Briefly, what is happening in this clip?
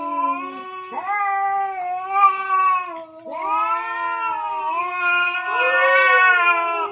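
Domestic tomcats caterwauling in a standoff over a female: long, wavering yowls that rise and fall in pitch, following one another almost without pause.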